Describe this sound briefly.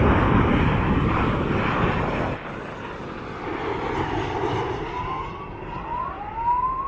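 Twin-engine jet airliner passing low overhead on landing approach.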